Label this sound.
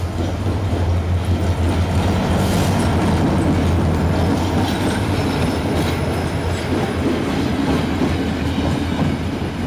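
train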